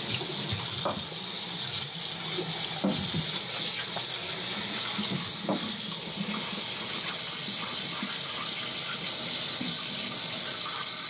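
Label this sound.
water tap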